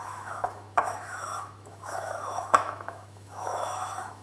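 Hands squeezing and working crumbly almond-flour and egg-white dough in a glass bowl: rubbing, scrunching strokes about once a second, with a few sharp clicks.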